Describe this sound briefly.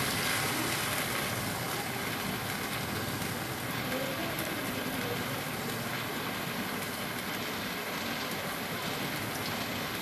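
Steady faint hiss.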